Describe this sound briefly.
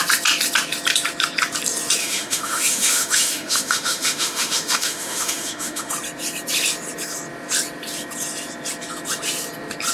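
Hands rubbing in hand sanitizer.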